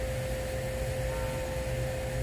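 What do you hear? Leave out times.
Steady mechanical hum with an even hiss, one constant tone that does not change.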